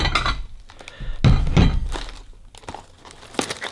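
A cardboard biscuit box and its foil inner bag being handled and opened, with crinkling and crackling throughout. A heavier dull thunk comes about one and a half seconds in.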